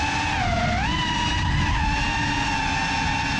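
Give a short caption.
Small FPV quadcopter's motors and propellers whining, the pitch dipping and rising as it manoeuvres.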